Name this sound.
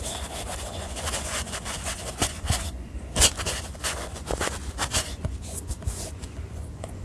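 touchscreen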